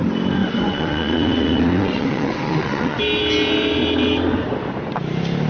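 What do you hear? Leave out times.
Motorcycles riding through city traffic, engines running steadily, with vehicle horns honking several times.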